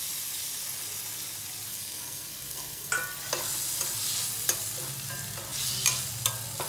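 Chopped tomatoes and sliced onions sizzling in hot oil in a stainless steel kadai, a steady frying hiss. From about halfway through, a spatula stirs them, clicking and scraping against the steel pan.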